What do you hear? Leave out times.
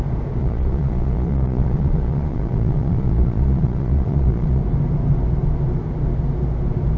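2020 Honda Fit's 1.5-litre four-cylinder engine and road noise while driving: a steady low rumble with the engine note holding level.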